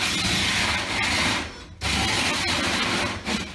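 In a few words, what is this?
hole saw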